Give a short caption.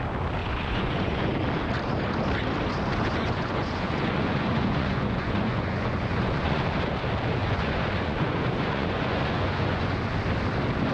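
Loud, steady wind rushing over the microphone of a moving motorbike, with the bike's engine and tyre noise running beneath it.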